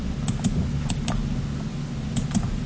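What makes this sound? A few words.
computer mouse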